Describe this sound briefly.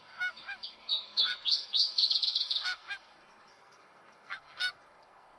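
Wild birds singing and calling.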